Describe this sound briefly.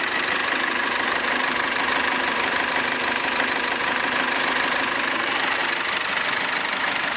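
2.8-litre inline-four turbodiesel of a 2013 GAZ Gazelle idling steadily, heard under the open hood.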